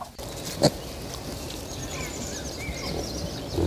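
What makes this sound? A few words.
farm animals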